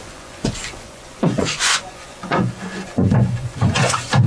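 Primed wooden shiplap board being handled and test-fitted against the ceiling framing: a string of irregular knocks, bumps and short scrapes of wood on wood, with heavier thuds in the second half.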